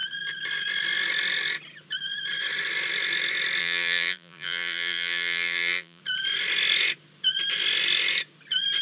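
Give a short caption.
Barn owls in the nestbox giving long rasping hiss calls.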